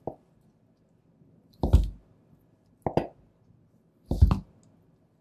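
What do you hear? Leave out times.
A long knife slicing thin slices from a block of raw Kuroge Wagyu beef knuckle (shintama) on a cutting board.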